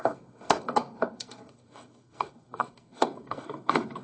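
Irregular rubbing, scraping and clicking as hands pull and work the wiring against the furnace draft inducer's housing, about ten short knocks and scrapes.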